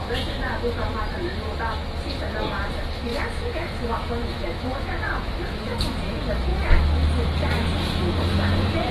Guangming Rd., Magong City - In the restaurant
In the restaurant
Penghu County, Taiwan, October 2014